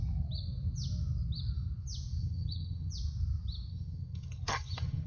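A bird call repeats about once a second, a short steady whistle followed by a falling note, over a low wind rumble on the microphone. About four and a half seconds in, a single sharp crack: a shot from the scoped air rifle, followed by a faint click.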